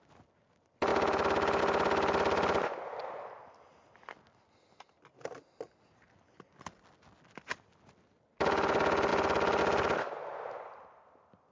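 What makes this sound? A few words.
machine pistol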